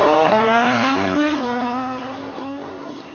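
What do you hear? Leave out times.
Racing motorcycle engine accelerating hard.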